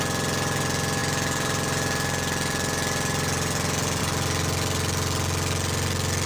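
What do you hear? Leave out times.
Outrigger fishing boat's engine running steadily under way, loud.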